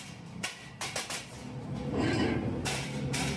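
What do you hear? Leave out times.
Steel sheet clanking and knocking as it is laid into a square-tube steel frame.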